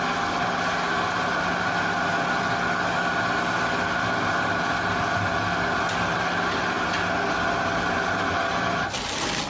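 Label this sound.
machine drone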